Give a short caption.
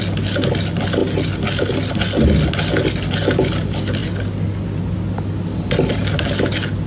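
A long-handled spoon stirring a thick mix of herb powders and oil in a plastic measuring cup.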